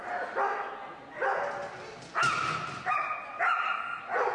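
A dog barking over and over, about six loud barks at a steady pace of roughly one every two-thirds of a second.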